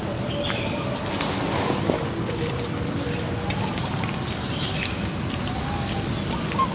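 Outdoor ambience with a steady high-pitched insect drone. About three and a half seconds in, a few high notes rise in steps into a quick run of chirps, about eight a second for a second; this is the loudest sound.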